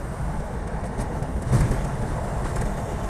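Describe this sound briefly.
Car engine running and tyres on the road, heard from inside the cabin while driving: a steady low hum.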